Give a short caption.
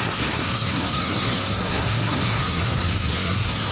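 Heavy tipper truck driving slowly past at close range on a rough gravel road.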